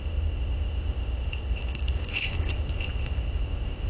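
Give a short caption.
Lock picks working a small challenge lock cylinder: scattered light metallic clicks and scratches.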